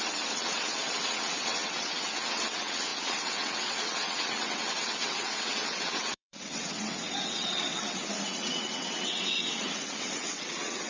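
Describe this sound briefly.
Heavy rain pouring onto wet concrete and puddles: a steady, dense hiss of rain on the surface.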